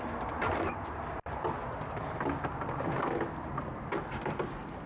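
Several light knocks and clicks of a door being handled and footsteps, over low handling noise. The sound cuts out for an instant about one and a half seconds in.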